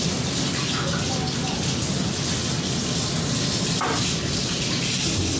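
Water running from a tap in a steady hiss, shut off shortly before the end, with a single light knock about three and a half seconds in.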